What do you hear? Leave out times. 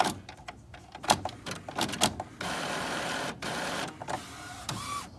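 Epson inkjet printer powering down.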